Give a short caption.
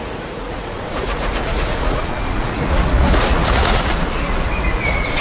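Outdoor garden ambience.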